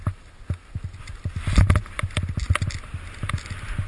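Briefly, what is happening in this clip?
Skis running through fresh powder snow: a steady hiss with irregular knocks, thumps and low rumble from the turns.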